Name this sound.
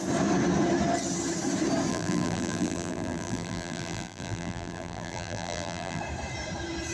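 freight train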